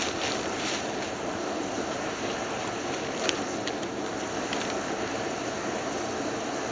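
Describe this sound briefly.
Firewood burning in a fire pit.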